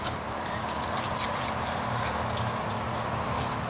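Handling noise: scattered light clicks and taps as a toy figure is held and moved about close to the microphone, over a faint steady hum.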